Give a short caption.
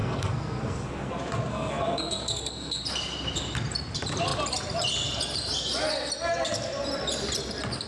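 A basketball bouncing on a hardwood gym floor during live game play, with repeated sharp knocks, over players' voices calling out on the court.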